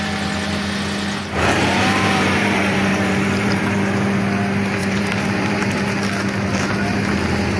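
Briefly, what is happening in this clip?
Honda Prelude's four-cylinder engine running steadily just after starting.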